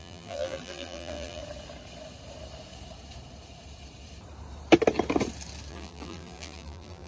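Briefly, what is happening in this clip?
Freshly made coffee being poured into a cup.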